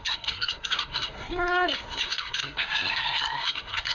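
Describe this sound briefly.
A flock of helmeted guineafowl calling while feeding.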